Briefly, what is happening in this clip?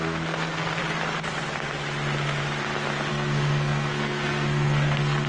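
Soundtrack ambience.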